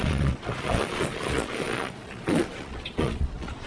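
Cloth rustling and soft handling knocks as a fabric gas mask bag is searched by hand, over a steady low rumble.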